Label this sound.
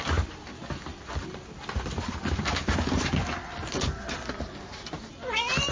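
cat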